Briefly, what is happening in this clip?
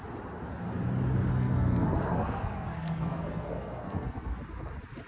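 Street traffic: a steady rush of passing cars.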